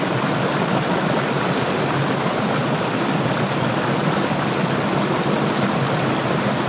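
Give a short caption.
A small creek flowing over a low rock ledge, the water spilling down in little cascades with a steady, unbroken splashing.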